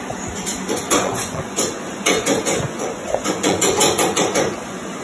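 Electric arc welding on a steel brace: the arc crackles with irregular sharp pops.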